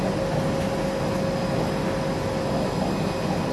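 Steady running rumble of a diesel railbus heard from inside the passenger cabin while it travels along the line. A faint thin whine sits over it and fades out about halfway through.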